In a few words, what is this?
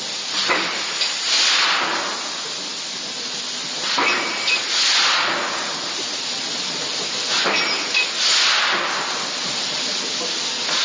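forging press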